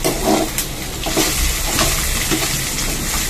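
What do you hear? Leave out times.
Chopped vegetables frying in a metal kadai with a steady faint sizzle, while a spatula stirs them, scraping and tapping irregularly against the pan.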